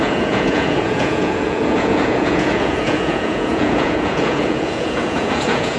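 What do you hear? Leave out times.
R160 subway train pulling out of an underground station.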